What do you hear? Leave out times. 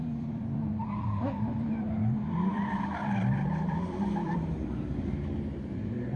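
Racing car engines on a circuit. An open-cockpit sports prototype accelerates out of a corner, its engine note climbing in steps through quick upshifts. After a brief dropout, several cars lap the track, their engine notes rising and falling as they approach and pass.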